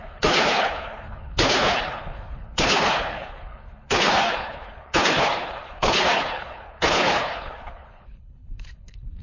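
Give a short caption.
Huldra Mark IV piston-driven AR-15 carbine in 5.45×39 firing Russian military surplus ammunition.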